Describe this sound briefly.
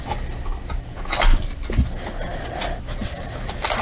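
Gloved hands opening cardboard trading-card boxes and handling the foil-wrapped packs inside. Faint, irregular tearing, scraping and rustling with occasional light knocks.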